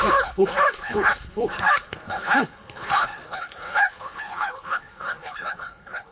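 A flock of Canada geese honking in a rapid, overlapping run of calls. The calls are loudest in the first half and grow fainter and sparser toward the end.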